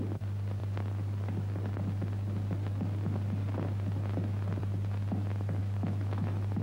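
Soft footsteps going down a staircase, about two steps a second, over a steady low hum in the old film soundtrack.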